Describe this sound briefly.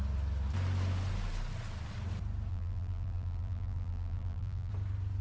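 Narrowboat engine running.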